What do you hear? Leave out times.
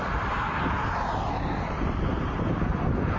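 Large jet aircraft flying low overhead.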